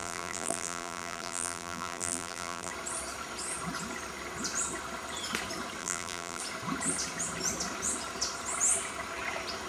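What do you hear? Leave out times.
Forest ambience of many short, high bird chirps in irregular succession over a faint steady insect hum.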